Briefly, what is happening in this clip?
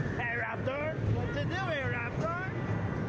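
High-pitched wordless vocalising, like a young child's voice: a long held note.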